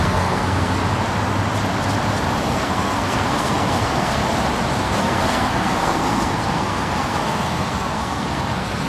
Oakland - Broadway x 30th street pedestrian signals
most of thepedestrian signals in downtown Oakland go on 24/7 /that is about every 90sec. or so, making life of "sound sensitive" people living nearby very interesting - as a part of most annoying sounds - part 2.
CA, USA, 13 November, 04:00